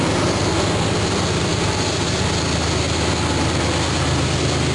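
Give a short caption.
Several BNSF diesel-electric locomotives hauling an eastbound double-stack intermodal train up the grade, their engines a loud, steady low drone under load as they pass, with the rolling noise of the stack cars following.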